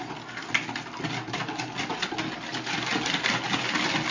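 Hand whisking with a wire balloon whisk in a plastic bowl: quick rhythmic clicking and tapping of the wires against the bowl as eggs, sugar and melted margarine are beaten into brownie batter. The strokes get faster and a little louder about three seconds in.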